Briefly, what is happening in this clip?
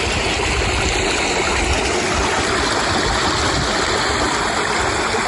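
Small rocky brook flowing and trickling over stones: a steady rush of water that cuts in abruptly a moment in.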